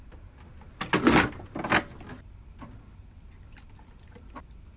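Liquid poured from a bottle into a rice cooker pot in two short splashes about a second in, then light clicks and taps of a bottle and ingredients being handled.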